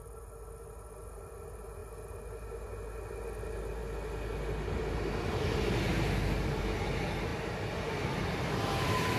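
Diesel multiple unit passing close by on the near track. Its engine and wheel noise build to a peak about five and a half seconds in, swell again as the rear of the train goes past, then fade.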